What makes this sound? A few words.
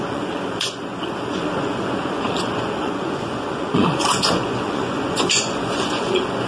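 mussel shells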